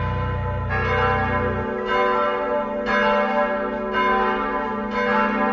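Church bells ringing, with a new stroke sounding roughly every second and the tones of several bells overlapping.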